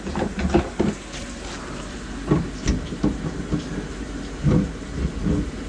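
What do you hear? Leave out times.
Electric drain-cleaning machine running with its cable in a grease-clogged kitchen drain line: a steady low hum under irregular knocks and rattles.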